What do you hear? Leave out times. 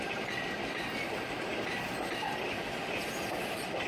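NJ Transit ALP-45DP locomotive passing with a train of multilevel coaches: a steady whine of several high tones that grows louder as it nears.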